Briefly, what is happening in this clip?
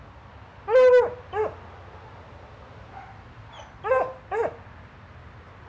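A dog barking in pairs.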